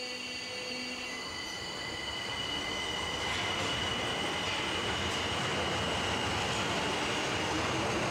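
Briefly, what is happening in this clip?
Tokyo Metro 1000 series subway train with Toshiba PMSM traction drive pulling out of the station.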